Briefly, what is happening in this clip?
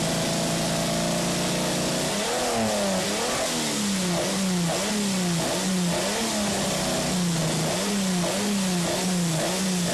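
Ford Falcon's inline-six, fitted with six individual throttle bodies and velocity stacks, idling and being blipped.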